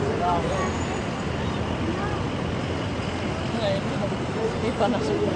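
City street ambience: steady traffic noise with the scattered, indistinct chatter of a nearby crowd.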